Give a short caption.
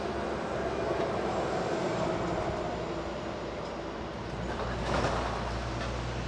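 Airliner engine noise.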